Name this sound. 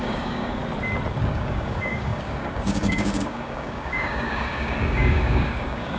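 patient monitor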